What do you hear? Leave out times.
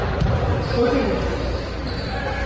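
Volleyball rally on a hardwood gym court: repeated thuds of the ball being struck.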